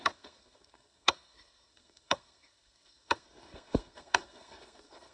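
Wood being chopped with a hand-held blade: seven sharp strikes, mostly about a second apart.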